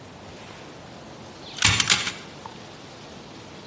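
A metal pistol dropped onto hard ground, landing with a sharp clack and then clattering twice more as it bounces, about two seconds in.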